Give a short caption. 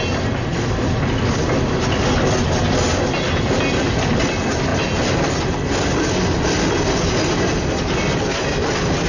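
Freight train of covered hopper cars and tank cars rolling past, wheels clacking over the rail joints in a steady, unbroken rumble.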